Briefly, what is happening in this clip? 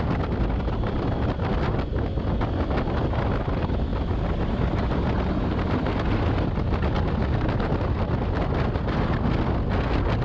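Wind rushing over the microphone on a moving motorcycle at road speed, with the motorcycle's engine running underneath; the rush stays steady throughout.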